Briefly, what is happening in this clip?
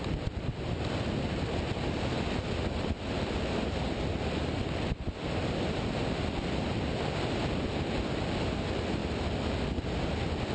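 Loud, steady wind rushing over the microphone of a camera on a moving motorcycle at road speed, dropping off briefly a couple of times.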